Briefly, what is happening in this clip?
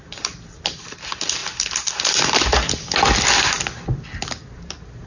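Thin plastic packaging crinkling and crackling as a clear clamshell pack is opened and a crepe in a cellophane bag is lifted out.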